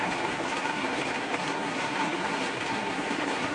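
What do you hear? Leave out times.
Electric vibrating table running steadily, shaking a steel mold full of wet concrete to compact it into pig-pen floor slats.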